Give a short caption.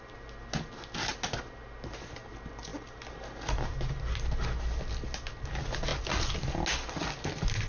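Cardboard shipping box being opened by hand: packing tape cut and peeled off, flaps and packing rustling and crinkling.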